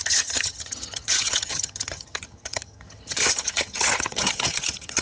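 Foil wrapper of a trading card pack being torn open and crinkled by hand: irregular crackling rustles with several sharper rips, the loudest about three and a half to four seconds in.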